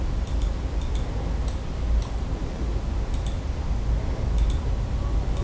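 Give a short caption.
Computer mouse clicking.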